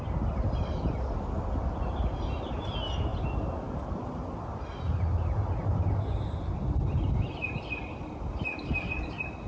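Birds chirping and calling in short phrases over a steady low rumble, which swells for a couple of seconds mid-way.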